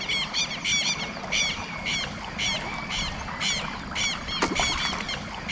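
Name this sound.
animal calls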